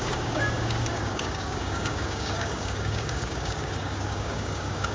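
Outdoor ambience of a walking street procession: a steady low rumble with scattered faint clicks and ticks.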